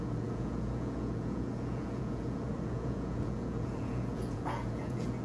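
A steady low hum with a single sharp click about four and a half seconds in.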